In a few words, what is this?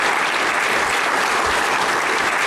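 audience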